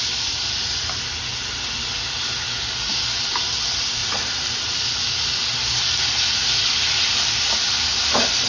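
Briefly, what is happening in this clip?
Sliced pork frying in sesame oil in an aluminium yukihira pan.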